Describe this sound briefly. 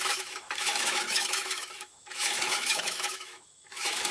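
Vintage 3-horsepower Evinrude two-stroke outboard motor being pull-started.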